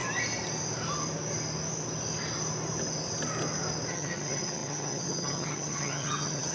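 Steady high-pitched chirring of crickets, with a few faint bird chirps over it.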